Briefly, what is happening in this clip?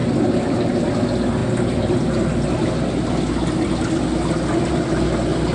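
Reef aquarium's water circulation: a steady rush and trickle of moving water with a low steady hum underneath.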